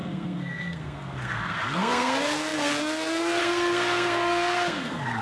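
Air-cooled flat-six of a Porsche 911 rally car: the engine note falls as the car slows into a hairpin, then about one and a half seconds in it revs up sharply and holds high for around three seconds while the rear tyres spin and squeal. Near the end the revs drop away and begin to climb again.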